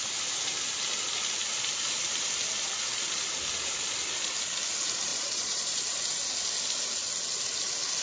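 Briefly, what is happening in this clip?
Waterfall falling onto rocks: a steady rushing hiss of water and spray.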